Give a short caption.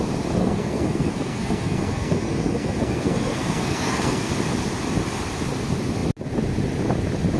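Surf breaking and washing up a sandy beach, a steady rushing with wind buffeting the microphone.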